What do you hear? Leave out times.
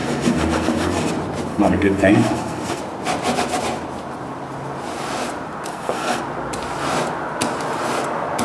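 A hand baren rubbed back and forth over paper laid on an inked relief printing plate, a dry rubbing sound as the print is burnished by hand.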